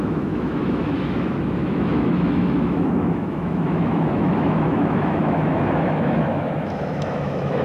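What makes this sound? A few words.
engine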